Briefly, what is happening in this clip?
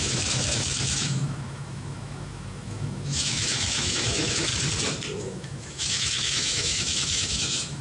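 A wad of paper towel rubbing metal polish over the column of an old metal candlestick, in three spells of quick back-and-forth scrubbing. The sound is faint.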